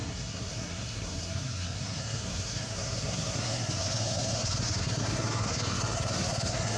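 A motor vehicle's engine runs, with a low hum over a rushing noise. It grows louder over several seconds and eases slightly near the end.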